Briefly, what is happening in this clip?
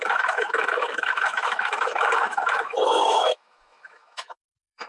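Milling machine end mill cutting a notch into the wall of a rectangular steel tube.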